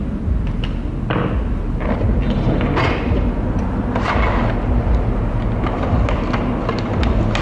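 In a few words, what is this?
handling parts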